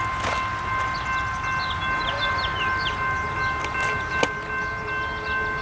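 Low, steady rumble of a BNSF freight train's diesel locomotives standing or barely creeping. Over it run a steady high whine of several held tones and a scatter of short chirps, with one sharp click about four seconds in.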